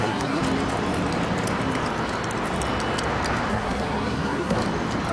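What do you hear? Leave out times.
Goodyear blimp's engines and propellers running steadily as the airship hovers low to land.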